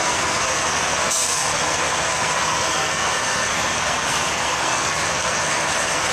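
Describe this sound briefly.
Large truck engine idling steadily.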